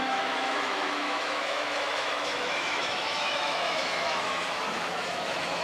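Steady noise of a large crowd, many voices at once with no single voice standing out.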